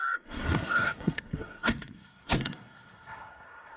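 A Canada goose honking, a rustle as the hunter sits up in the blind, then shotgun shots in quick succession, the loudest two about two-thirds of a second apart, which bring down the single goose.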